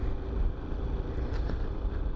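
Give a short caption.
Chinese motorcycle engine running steadily as the bike pulls away and cruises.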